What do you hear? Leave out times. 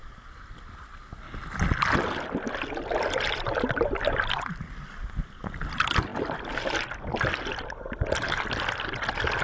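Churning whitewater with gurgling, rushing and splashing around a kayak-mounted camera that goes under the aerated water.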